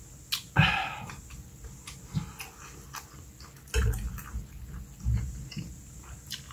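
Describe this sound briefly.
Close-up eating sounds of beef tripe and intestine soup: chewing, a metal spoon clicking and scraping in a metal pot, and several long noisy slurps.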